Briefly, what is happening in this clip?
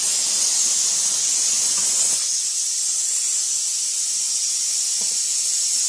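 Steady hissing from food cooking in a pot on the stove.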